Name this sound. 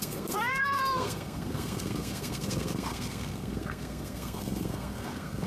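cat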